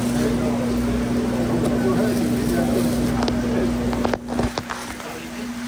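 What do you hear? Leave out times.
Busy supermarket sound: indistinct chatter of shoppers over a steady electrical hum.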